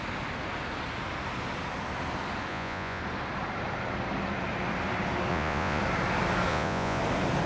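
Boeing 747-400's four General Electric CF6-80C2 turbofans at takeoff thrust, heard from well down the runway as a steady rushing rumble. It grows slightly louder as the jet rolls toward the microphone.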